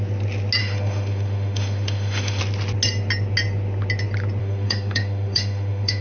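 Metal spoon stirring ground ginger into hot water in a glass mug, clinking against the glass again and again, the clinks coming more often in the second half.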